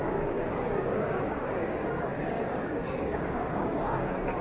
waiting for the second act
theater in the city, between the first and second act of Hedda Gabler, Ibsen
MAR, Italia